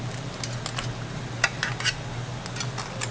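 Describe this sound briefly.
Metal spatula and knife tapping and scraping on a metal wire cooling rack and waffles: scattered, irregular clicks, over a steady low hum of kitchen machinery.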